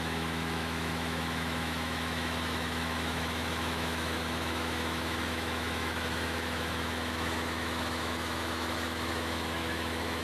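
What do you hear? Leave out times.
Single-engine piston airplane's engine and propeller droning steadily at climb power, heard from inside the cockpit.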